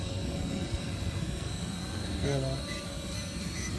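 Small quadcopter drone's propellers whirring, with a steady high whine. About two and a half seconds in, a beep starts repeating about twice a second.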